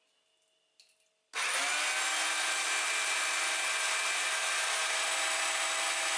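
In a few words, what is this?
meat grinder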